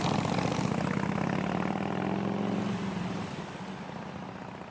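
Motorcycle engines passing at low speed with a pulsing engine note, fading away from about three seconds in.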